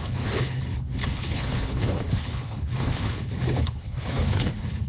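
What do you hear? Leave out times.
Broody Royal Palm turkey hen shuffling down onto her clutch in a pine-straw nest: soft, irregular rustling of straw and feathers as she settles to incubate, over a steady low hum.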